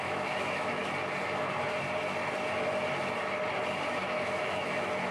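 Electric trough mixer running steadily as it churns detergent powder: a constant mechanical drone with a steady hum over it.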